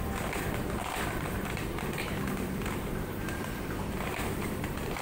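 Plastic Rubik's cube being twisted by hand: faint, irregular clicks and clacks as the layers turn, about seven over the stretch.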